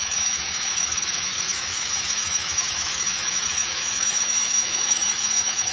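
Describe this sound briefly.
Plasma torch on a Zinser pipe-cutting machine cutting through a 24-inch diameter tube: a steady hiss with a constant high-pitched whine over it.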